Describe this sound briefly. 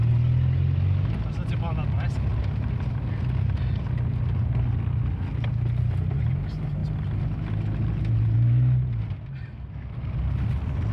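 Fiat Punto 75 ELX's 1.2-litre four-cylinder petrol engine running through an exhaust with the mufflers removed, loud inside the cabin while driving.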